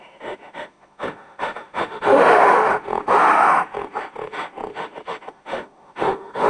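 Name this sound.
animal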